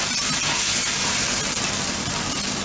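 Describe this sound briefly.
Watery cucumber thalipeeth batter sizzling on a hot griddle as it is spread thin with the bottom of a small bowl. The sizzling slowly dies down as the batter settles.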